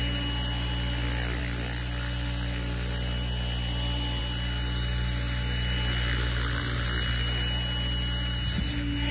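Goosky RS7 700-size electric RC helicopter hovering: a steady rotor hum with a constant high-pitched whine from the drive, swelling briefly near the end.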